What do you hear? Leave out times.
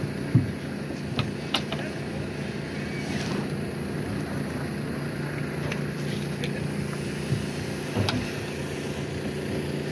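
A steady machine hum with scattered knocks and clicks as OSB sheathing is measured and marked.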